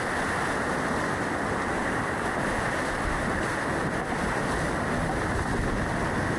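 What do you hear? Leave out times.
Steady, loud rush of whitewater rapids, heard from a kayak running through them.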